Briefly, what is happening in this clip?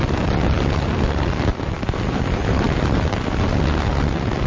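Dense rumble and crackle of fireworks bursting close around the drone, with wind noise on its microphone.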